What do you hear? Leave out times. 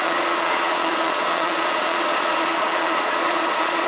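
Airbus A320 cabin noise in cruise flight: a loud, steady rush of air and engine noise with several steady whining tones from the jet engine.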